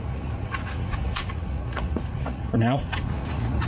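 A few sharp clicks and light knocks of a hard plastic cover handled by hand, over a steady low hum.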